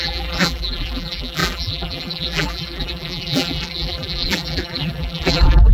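Bread dough being kneaded by hand in a large metal basin: faint soft pressing and slapping about once a second, with faint bird chirps. A louder low rumble starts near the end.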